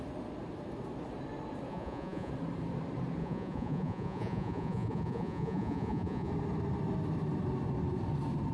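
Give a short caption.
A Kawasaki C151 metro train pulls into an underground station behind platform screen doors, with a low rumble. Its traction motors whine in several tones that fall steadily in pitch as it brakes.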